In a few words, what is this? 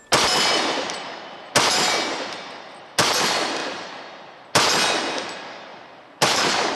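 pistol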